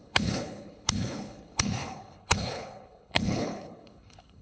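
Five hammer blows, about three-quarters of a second apart, on a steel top tool driving a red-hot flat bar down into a collaring anvil, each a sharp metallic strike with a short ring. The blows bend the hot bar into a U-shaped collar.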